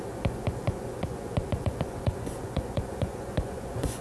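Stylus tip tapping and clicking on a tablet's glass screen while handwriting, a quick irregular run of light clicks, a few a second.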